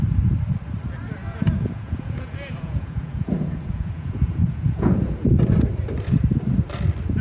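Sideline sound at an outdoor soccer match: a steady low rumble with distant players' shouts, and a few sharp clicks or knocks in the second half, the loudest sounds here.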